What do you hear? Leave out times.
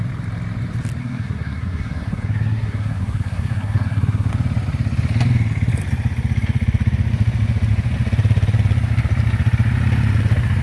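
Police quad bikes (ATVs) running at low speed, a steady low engine drone.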